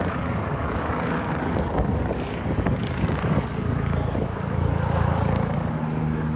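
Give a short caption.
Helicopter flying low past, its rotor beating fast and steadily over a constant engine hum.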